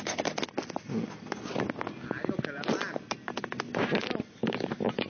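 Close handling noise from a camera being fitted back onto a rifle scope: a rapid, irregular run of scrapes, clicks and rustles right against the microphone.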